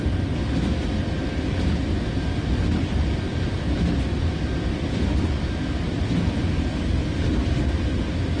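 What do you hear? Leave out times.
Osaka Monorail 2000-series train running, heard from inside the car: a steady low rumble of its rubber tyres on the concrete guideway beam.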